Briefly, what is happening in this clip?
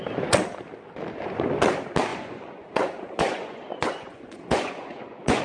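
Katan Black Sword fused compound firework cake firing. First comes a dense, continuous rush of rapid shots.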